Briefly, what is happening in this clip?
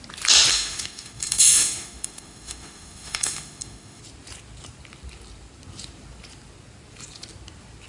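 Hands handling slime and its plastic packaging.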